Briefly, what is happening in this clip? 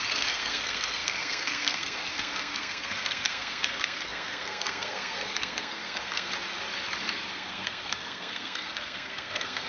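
Märklin model train running on the layout's metal track.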